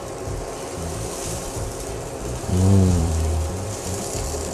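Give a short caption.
Grilled cheese sandwich sizzling steadily as it fries in a pan.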